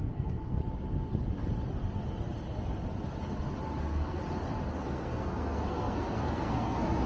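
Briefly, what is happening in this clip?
Road traffic.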